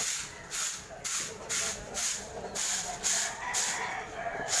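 Broom sweeping a layer of volcanic ash off pavement: rhythmic scraping swishes, about two strokes a second.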